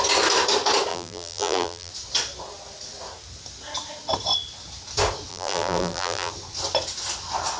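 A figurine and a ceramic trinket box handled on a shelf with a textured liner: a series of light knocks, taps and scrapes as they are set down and touched, the loudest knock about five and a half seconds in, over faint store background noise.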